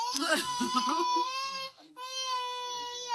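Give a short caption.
Baby crying in long, held wails, about three of them with short breaks for breath between.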